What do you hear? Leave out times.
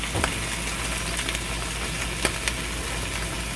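Food sizzling faintly and steadily inside a closed George Foreman contact grill: leftover fried chicken tenders with melting cheese cooking between the hot plates, with a few faint pops.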